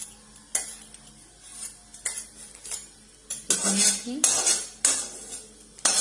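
Metal spatula scraping and clanking against an aluminium kadai as fried bamboo shoots are scooped out of it, in irregular strokes, the busiest about three and a half to four and a half seconds in and again near the end.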